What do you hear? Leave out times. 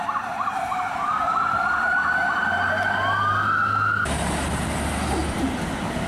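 Fire engine and ambulance sirens starting up on an emergency response.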